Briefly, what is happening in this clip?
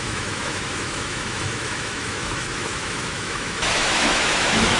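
Steady rain falling.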